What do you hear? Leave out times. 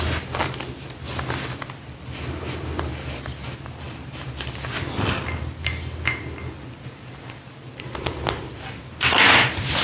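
Pencil scratching in short, faint, irregular strokes on pattern paper.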